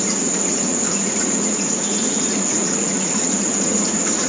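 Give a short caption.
Steady flowing river water with a continuous high-pitched insect trill over it.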